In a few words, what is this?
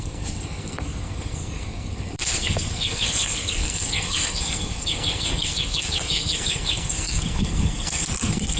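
pouring water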